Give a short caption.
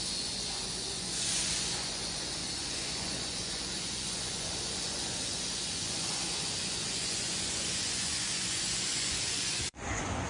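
High-pressure washer jet spraying water against a car's underside and body, a steady loud hiss over a faint pump hum.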